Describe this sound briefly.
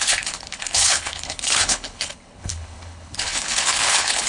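Foil trading-card pack wrappers being torn open and crinkled by gloved hands, with the stacked cards slid out.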